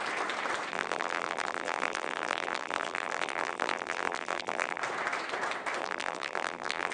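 Audience applauding, a dense run of clapping that thins into a few separate claps near the end.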